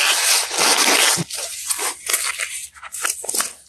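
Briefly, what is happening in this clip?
Gloved hands handling a smartphone and its packaging: irregular rustling and crinkling with scattered taps and clicks.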